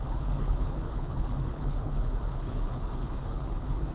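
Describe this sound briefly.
Car driving on a wet road, heard from inside the cabin: a steady low rumble of road and engine noise with a hiss of tyres on wet asphalt.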